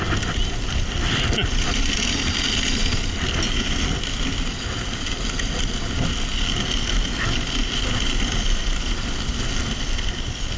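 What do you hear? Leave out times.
Dog sled moving over a snowy trail: a steady hiss and scrape of the runners on snow.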